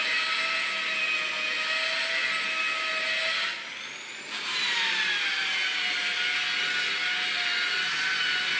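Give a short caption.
Electric car polisher with a foam pad spinning against car paint, a steady high whine.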